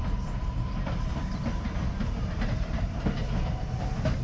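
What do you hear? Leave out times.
R62A subway train running along the track, heard from inside the lead car: a steady rumble of wheels on rail with clicks from rail joints.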